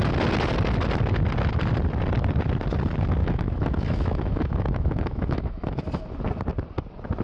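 Wind rushing and buffeting against a microphone held at the window of a moving car, with a low road rumble underneath. The rush breaks up into choppier gusts near the end.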